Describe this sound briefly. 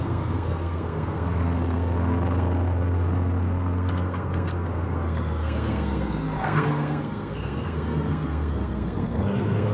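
Car engine running at speed under road and tyre noise.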